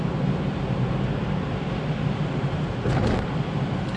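Steady in-cabin engine and tyre noise of a Toyota RAV4 driving on a wet road, with a short, louder whoosh about three seconds in.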